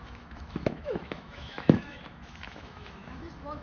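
A few sharp knocks, the loudest about two seconds in, among a batsman's shuffling steps on the net's artificial turf as he moves into a shadow cover drive. Faint voices near the end.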